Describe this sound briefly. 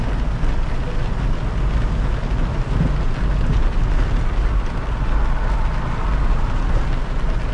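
Car driving on a rain-wet expressway.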